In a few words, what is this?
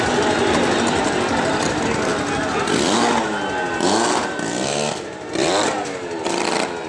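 shouting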